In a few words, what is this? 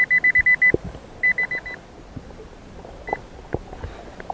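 metal detector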